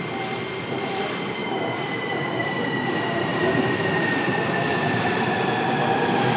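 JR East E233-7000 series train heard from inside the motor car as it pulls away, with the inverter and traction motors whining and growing steadily louder as speed builds. Several high tones glide slowly downward over the running rumble.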